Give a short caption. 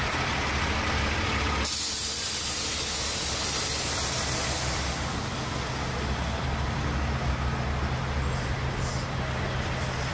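Semi-truck diesel engines idling with a steady low rumble.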